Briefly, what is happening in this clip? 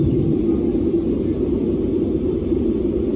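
Steady cabin noise inside an Airbus A320neo airliner in flight on descent: an even, unbroken rumble of its CFM LEAP-1A turbofan engines and the airflow over the fuselage.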